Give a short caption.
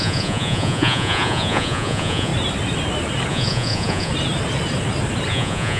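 Outdoor ambience of insects chirping.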